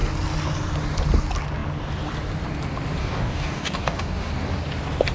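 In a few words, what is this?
wind and water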